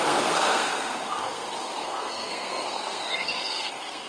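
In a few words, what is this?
waves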